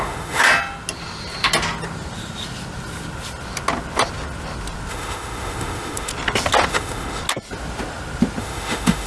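Scattered light metallic clicks and clinks of sheet-steel brackets and panels being handled and fastened together, with two sharper, louder knocks among them.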